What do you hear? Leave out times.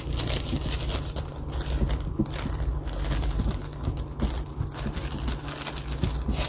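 Clear plastic zip-top bag crinkling and rustling as it is handled.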